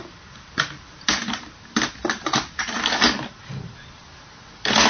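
A Maine Coon cat pawing through cosmetics: small items click, knock and rattle together in an irregular string of sharp taps. The loudest knock comes about five seconds in.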